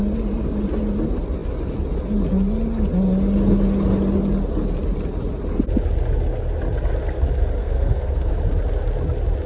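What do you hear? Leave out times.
Steady low rumble of vehicles driving through floodwater on a rain-soaked road.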